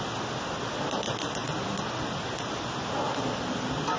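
Nylon cable tie being ratcheted tight by hand: a quick run of small sharp clicks a little over a second in, then two single clicks.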